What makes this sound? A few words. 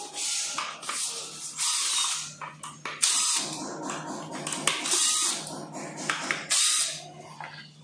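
drill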